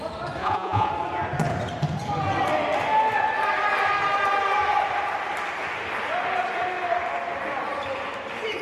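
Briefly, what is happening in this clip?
Futsal ball being kicked and bouncing on the hall's wooden court in play, with voices calling out across the hall.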